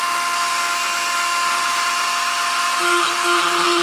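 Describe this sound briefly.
Dremel rotary tool running steadily with a high whine while its small bit grinds and shapes the leg of a lead toy figure.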